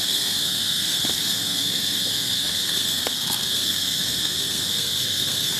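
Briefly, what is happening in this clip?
Steady, high-pitched drone of insects, crickets or cicadas, with a few faint clicks.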